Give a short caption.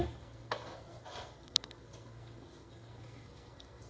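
A pan of fish curry being handled and shifted on a gas hob's metal grate: a few short knocks and scrapes.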